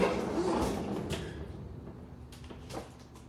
Sound effects > Other mechanisms, engines, machines
Sliding Door (2)
Recorded the sound of my home's sliding freezer door using my computer.
elevator, hatch, sliding, door